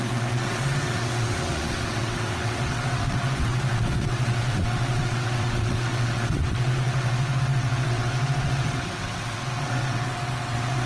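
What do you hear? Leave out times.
Car wash machinery hums steadily.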